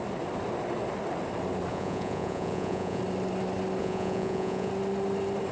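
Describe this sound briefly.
1938 Austin 10 Cambridge's four-cylinder side-valve engine running under way, with road noise.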